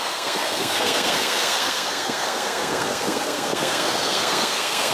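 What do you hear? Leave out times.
Surf washing onto a sandy beach in slow swells, with wind buffeting the microphone.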